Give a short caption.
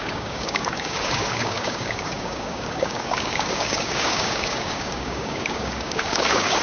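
Pool water splashing and sloshing around a swimmer doing breaststroke.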